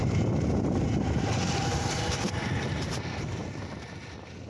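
Motorcycle engine running while riding, with wind buffeting the microphone; the sound fades steadily away over the last few seconds.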